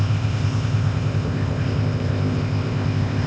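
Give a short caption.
Homebuilt quadcopter's electric motors and propellers running steadily with a loud, multi-toned whine, heard from the camera on board.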